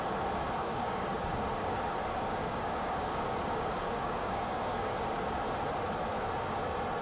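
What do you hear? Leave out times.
BMW E28 520i's 2-litre M20 straight-six, a high-mileage engine of nearly 400,000 km, running steadily with the car under way.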